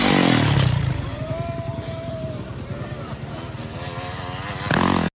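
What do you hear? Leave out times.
Motorcycle engines across several short clips.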